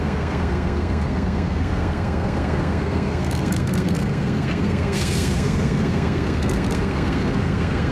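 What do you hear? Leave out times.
An empty grain train's cars rolling past, the wheels clicking over rail joints with a steady rumble.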